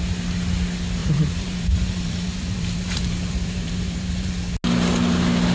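A steady low mechanical hum with low rumble, and a couple of faint knocks about one and a half and two seconds in. Near the end the sound drops out for an instant and comes back louder, with a second hum tone added.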